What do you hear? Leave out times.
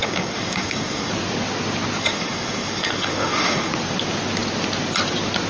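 Side cutters clicking and crunching against the metal screw cap of a small LED filament lamp as it is prised apart. The sharp clicks come at irregular intervals, a few close together.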